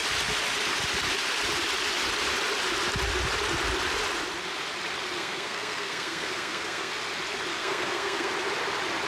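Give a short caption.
Small waterfall pouring down a rock chute into a pool: a steady rushing, splashing hiss of falling water.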